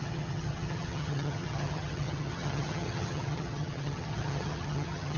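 Inside a car driving in heavy rain: a steady low drone of engine and tyres on the wet road, under an even hiss of rain on the car.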